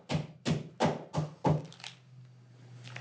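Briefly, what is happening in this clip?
Metal meat mallet pounding a flank steak through a plastic zip-top bag on a towel-padded cutting board.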